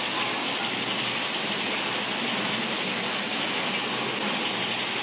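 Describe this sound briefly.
Snack-food production line machinery running: a steady, loud mechanical noise with a constant high-pitched whine.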